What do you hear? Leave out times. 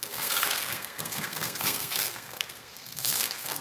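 Flexible 4-inch aluminum foil duct crinkling and crackling in irregular rustles as it is pushed and twisted onto the round intake of a dust collector.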